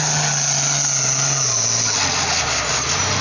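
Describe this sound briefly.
Diesel engine of a Super Sport class pulling tractor running flat out under load as it drags a weight-transfer sled.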